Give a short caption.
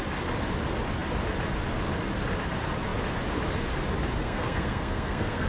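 Singapore MRT train running, a steady low rumble.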